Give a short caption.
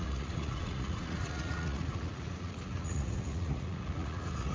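Freight wagons and passenger coaches of two trains rolling past side by side on adjacent tracks.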